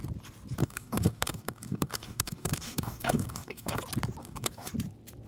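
Digging into forest soil with a hand spade: a quick, irregular run of stabs, scrapes and crunches through earth and dry leaf litter, easing off near the end.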